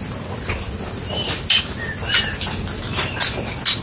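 Insects buzzing steadily at a high pitch, with a few faint bird chirps. Several sharp clicks stand out over it, the loudest about one and a half seconds in and two more near the end.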